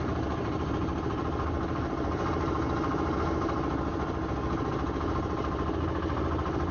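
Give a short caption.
Wooden river boat's engine running steadily under way, a continuous low chugging drone with a fast, even beat.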